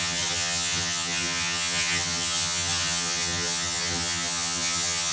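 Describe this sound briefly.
Tap water running steadily from a bathroom faucet into a sink.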